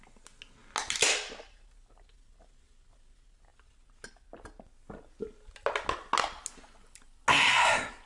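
A soda can pulled open about half a second in: a sharp crack followed by a short fizzing hiss. Later come a run of small gulping clicks from drinking, and near the end a loud breathy burst like a cough.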